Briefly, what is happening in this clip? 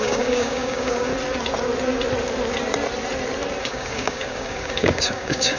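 Honeybees buzzing steadily around an open hive, a continuous hum. A few sharp knocks cut through it.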